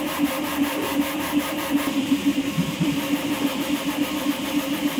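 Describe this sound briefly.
Prusa MK4 3D printer printing: its stepper motors move the print head and bed with a steady buzzing tone and fast, even ticking.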